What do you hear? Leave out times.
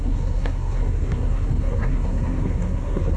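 Volvo EC210D excavator's D5E four-cylinder diesel engine idling steadily at about 1100 rpm, a deep, even drone heard from inside the cab.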